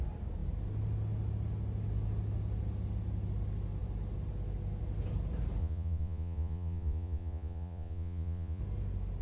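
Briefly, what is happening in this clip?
Diesel bus engine heard from inside the passenger saloon while under way, its low note swelling and easing as it pulls and backs off, with a faint turbocharger whine.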